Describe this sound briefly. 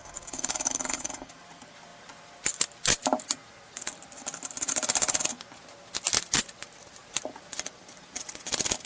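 Aluminium plate, steel brackets, nuts and bolts of an agitation mechanism being handled and fitted together by hand: scattered sharp metallic clicks and clinks, with short stretches of scraping and rubbing between them.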